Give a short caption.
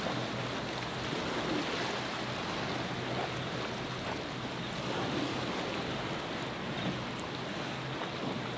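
Rough surf and waves washing, with wind, over the steady low hum of a center-console boat's single outboard motor running through the chop.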